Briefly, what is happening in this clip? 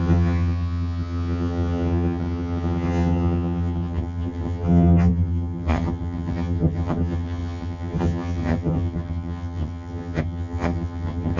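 Lexus LX470's V8 running low as the truck crawls along a rough off-road trail, with jangling rattles.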